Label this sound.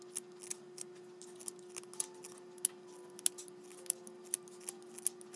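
knife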